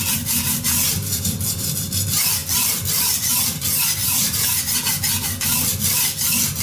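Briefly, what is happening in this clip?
A steel cleaver blade being ground on a coarse silicon carbide combination whetstone: rapid, rhythmic back-and-forth scraping strokes.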